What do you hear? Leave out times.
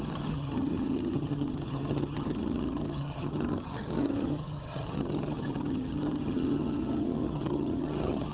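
Dirt bike engine running while it is ridden, its pitch rising and falling as the throttle opens and closes.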